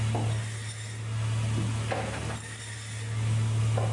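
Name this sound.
band saw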